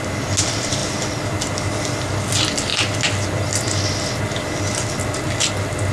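Spoon scraping the flesh out of a halved orange, giving short wet squelching scrapes at irregular moments, several close together about two and a half seconds in, over a low steady hum.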